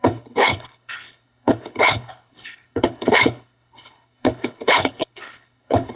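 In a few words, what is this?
woodworking hand tool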